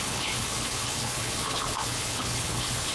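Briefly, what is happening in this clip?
Paper being handled: a few light, scattered clicks and taps as large loose art-print sheets and a magazine are moved about.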